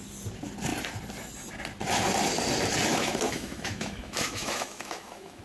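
Cardboard packaging handled and rustling for about a second and a half, with a few light clicks and knocks around it.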